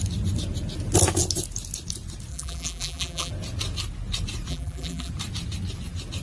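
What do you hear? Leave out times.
Hairless guinea pig chewing a cucumber: quiet, rapid crisp crunching and clicking from its teeth, with a few louder snaps of bites.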